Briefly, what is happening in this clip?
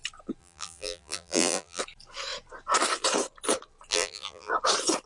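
Mouth sounds of eating braised pig's head: biting, smacking and chewing in irregular short bursts.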